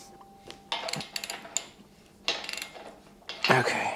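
Hand ratchet and socket working a bolt on a steel shop crane: metallic clicking and clinking in three short bursts.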